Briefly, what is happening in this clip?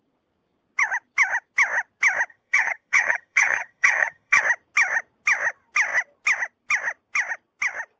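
See-see partridge calling.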